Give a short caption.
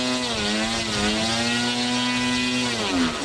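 15 cc O.S. model aircraft engine in a large radio-controlled biplane, running with its propeller on the ground.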